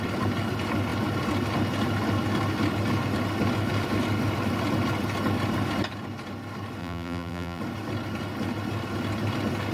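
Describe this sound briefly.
Metal lathe running steadily while turning a steel buffer housing. Its sound grows louder.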